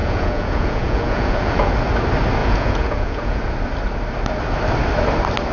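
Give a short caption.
Gusty hurricane wind buffeting the microphone: a steady rushing noise with a deep rumble, broken by a few sharp clicks.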